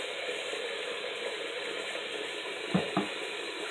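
Steady background hiss, with two short sounds close together about three seconds in.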